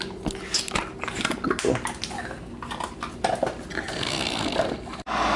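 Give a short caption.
A dog crunching and chewing a treat, a run of irregular sharp crackles and clicks.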